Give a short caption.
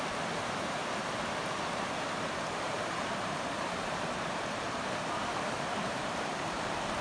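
Mountain river rushing over rocks in white-water rapids.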